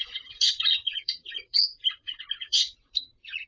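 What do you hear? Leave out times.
Budgerigars warbling and chattering: a continuous stream of short, high chirps and squawks.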